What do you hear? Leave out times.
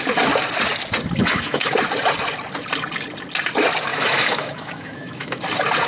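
A hooked fish thrashing at the surface of a lake, splashing in repeated bursts with sharp slaps of water among them.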